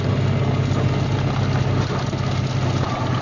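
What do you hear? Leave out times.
Mahindra Oja 2130 4WD tractor's diesel engine running steadily under load, driving a Shaktiman mini flail mulcher that shreds coconut fronds and farm waste, with frequent sharp cracks and knocks as the material is hit.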